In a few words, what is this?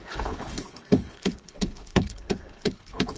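clicks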